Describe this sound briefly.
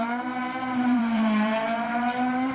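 Rally car engines at full throttle on a tarmac street stage, revving hard up through the gears with a sharp drop at each shift. The pitch dives low several times as cars brake, change down and pass.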